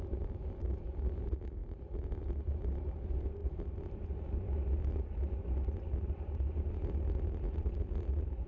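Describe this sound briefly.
Steady wind rushing over the microphone of a camera on a road bike at racing speed, over a constant low rumble of tyres on pavement, with scattered faint ticks.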